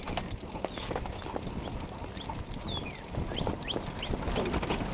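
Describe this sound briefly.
Wind and road noise from a moving recumbent bicycle, a steady low rumble, with the paws of a young Labrador running alongside clicking on the pavement.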